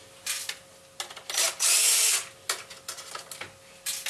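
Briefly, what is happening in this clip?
DeWalt cordless impact driver backing out the small body screws of an RC rock-racer truck, running in short bursts, three of them longer, with small clicks and knocks between.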